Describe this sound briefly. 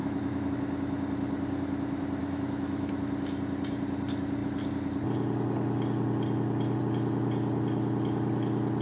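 Fire engine's diesel engine idling with a steady drone.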